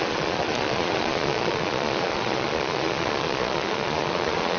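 The Lehigh River running high and fast, swollen by heavy rain: a steady, even rush of floodwater.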